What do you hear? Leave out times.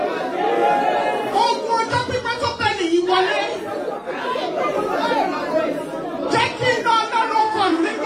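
Many voices praying aloud at once, overlapping into a continuous chatter that echoes in a large hall: a congregation praying in pairs.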